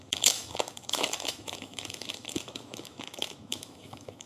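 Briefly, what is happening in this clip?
Thin plastic protective wrapping crinkling and rustling as it is pulled off a new action camera by hand.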